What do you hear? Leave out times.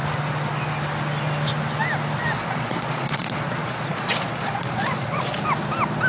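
Miniature poodle puppy whimpering.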